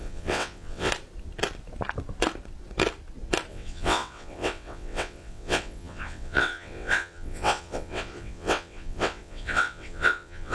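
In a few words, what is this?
ice chewing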